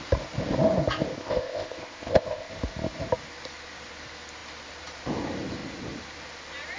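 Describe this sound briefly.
Indistinct, muffled voices coming and going in short spells.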